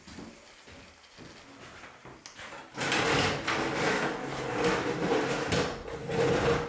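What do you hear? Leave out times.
Chalk line reel paying out its line: scattered knocks and clicks of handling the line and reel.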